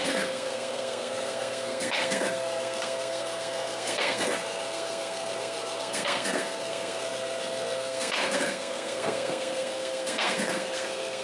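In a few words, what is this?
model train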